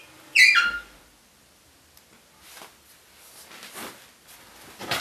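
Steel wood stove door being swung shut and latched: a metallic clank, then about half a second later a short squeal that slides down in pitch. A few faint crackles from the newly lit wood fire follow.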